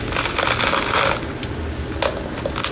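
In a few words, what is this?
peeling glue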